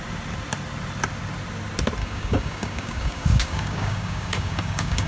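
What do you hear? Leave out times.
Irregular sharp plastic clicks and light scrapes as a plastic card is worked along the top edge of an Acer V5-431 laptop keyboard, prying it loose from the case.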